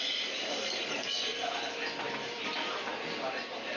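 Light knocks and clinks of a utensil against pots and cookware on a kitchen stove, the sharpest click about three quarters of the way through.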